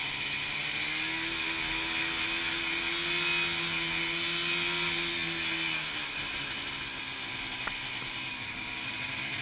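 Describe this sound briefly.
Snowmobile engine running under way.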